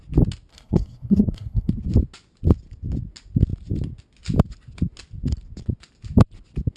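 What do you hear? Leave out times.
Handling noise from a camera being juggled.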